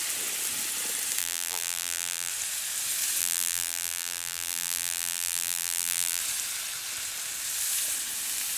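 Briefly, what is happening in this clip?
A thick steak sizzling in hot oil in a frying pan.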